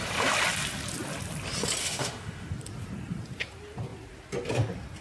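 Splash of a fishing magnet landing in canal water after a throw: the spray falls back onto the surface for about two seconds, then it goes quieter, with a few faint clicks as the rope settles.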